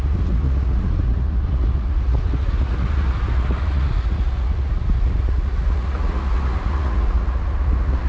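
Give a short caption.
A car driving along a highway, with a steady low rumble of road and tyre noise.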